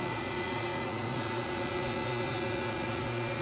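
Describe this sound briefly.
Jointer running: a steady electric-motor hum.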